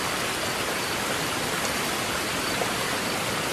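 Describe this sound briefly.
Waterfall and creek: a steady, even rush of falling water.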